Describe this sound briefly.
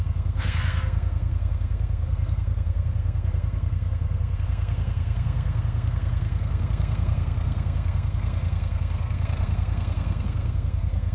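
Can-Am Outlander 1000 XMR ATV's V-twin engine idling steadily with the machine stopped, a constant low rumble with no revving.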